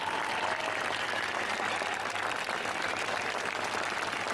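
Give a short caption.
Concert audience applauding steadily, a dense crackle of many hands clapping.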